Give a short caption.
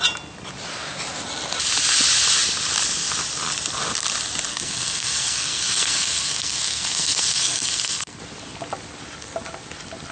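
A steady hiss from a steel pot of near-boiling water over a campfire, after a few sharp crackles.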